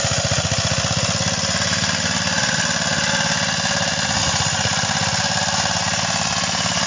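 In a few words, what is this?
power weeder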